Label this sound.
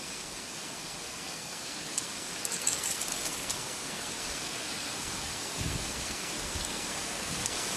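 storm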